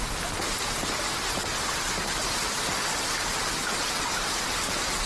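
Steady rain falling, with scattered drops ticking on nearby surfaces.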